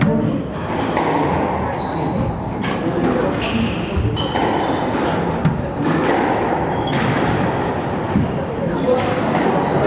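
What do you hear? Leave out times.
Squash rally: the ball cracking off racquet strings and the court walls in an irregular series of sharp hits, with short high shoe squeaks on the wooden floor. Spectators talk quietly underneath.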